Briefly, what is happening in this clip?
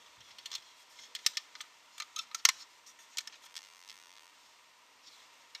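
Irregular light clicks and taps of a clear plastic loom-band loom being handled as rubber bands are stretched onto its pegs.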